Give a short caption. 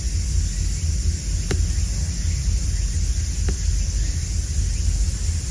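Outdoor ambience: a steady low rumble with a faint high hiss over it and a few faint, scattered ticks.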